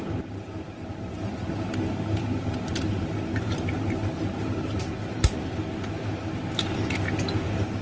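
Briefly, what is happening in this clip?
Hen's eggs being cracked with a steel spoon over a stainless steel bowl: scattered light taps and cracks of shell.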